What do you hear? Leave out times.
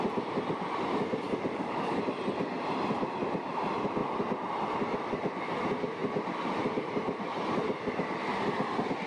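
Passenger train hauled by a WAP-7 electric locomotive, approaching and growing louder.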